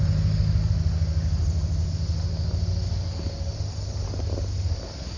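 A large flock of small birds calling all at once, their massed chatter a steady high-pitched chorus. A low rumble runs underneath and drops away about five seconds in.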